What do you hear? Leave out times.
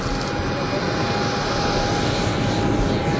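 Aircraft turbine engine running: a steady rushing noise with a steady whine on top, slowly growing louder.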